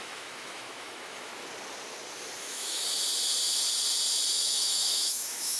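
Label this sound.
animal call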